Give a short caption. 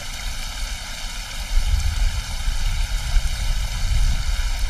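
Steady hiss of water spilling over a small concrete weir, recorded through an iPhone lightning microphone.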